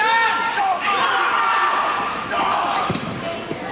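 Players' shouts and calls on a floodlit football pitch, with a single sharp thud of a football being struck hard about three seconds in.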